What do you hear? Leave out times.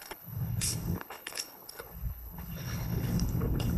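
Snow crab legs being cracked open and eaten close to the microphone: scattered sharp cracks of shell.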